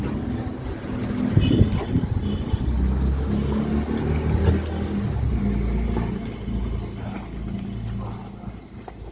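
A Labrador tearing and chewing the fibrous husk off a coconut on concrete, with scattered crackles and clicks. A low engine rumble from a motor vehicle swells from about two and a half seconds in and fades near the end.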